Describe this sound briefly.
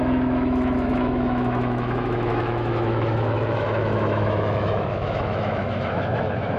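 Eurocopter AS532UL Cougar (Super Puma) military helicopter flying by, its twin turboshaft engines and main rotor giving a loud, steady drone. The tones in the drone shift and slide in pitch as the helicopter moves through its manoeuvres.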